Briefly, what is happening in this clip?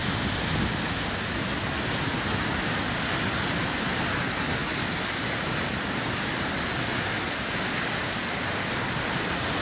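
Heavy storm surf breaking and churning over a rocky shore: a loud, steady roar of whitewater with no separate crashes standing out.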